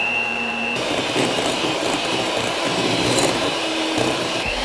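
Electric hand mixer running steadily, its beaters whipping cream cheese, butter and powdered sugar into a glaze in a glass bowl. A high whine in its sound drops out about a second in.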